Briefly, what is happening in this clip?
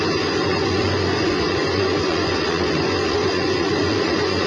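Space Shuttle solid rocket booster burning during ascent, heard from a camera mounted on the booster itself: a loud, steady, dense rush of noise with a few steady tones running through it.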